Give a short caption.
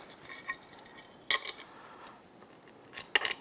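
A few sharp metallic clinks and clacks of a compression tester's metal fittings as they are handled and coupled to the test hose.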